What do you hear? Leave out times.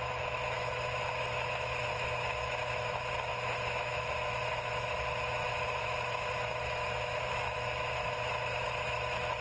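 Honda CBR1000RR Fireblade's inline-four engine running at a steady cruise with wind and tyre noise on a low front-wheel mount. The pitch and level hold even, with no revving or gear changes.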